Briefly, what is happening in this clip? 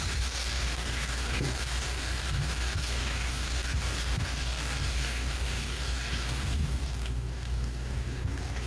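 Browned ground beef sizzling in a hot skillet as spaghetti sauce is poured in and stirred.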